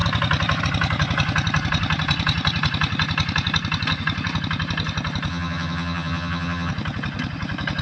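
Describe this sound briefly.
A two-wheel hand tractor's single-cylinder diesel engine running steadily under load as it pulls a moldboard plough through wet paddy mud, with a fast, even firing beat.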